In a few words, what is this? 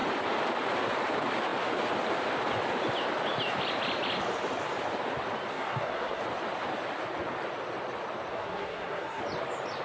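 river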